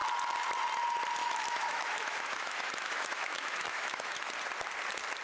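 Concert hall audience applauding, a dense steady clapping that eases off slightly toward the end. A single drawn-out cheer rides over it for the first couple of seconds.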